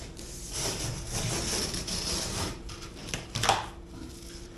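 Corrugated cardboard being cut and handled: a rasping cut for about two seconds, then a few sharp cardboard creaks and scrapes, the loudest a little before four seconds in.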